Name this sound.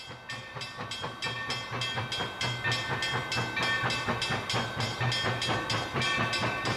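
steam locomotive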